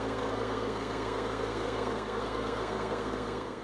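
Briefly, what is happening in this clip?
1955 Farmall Cub's four-cylinder flathead engine running steadily as the tractor pulls a drag harrow over gravel.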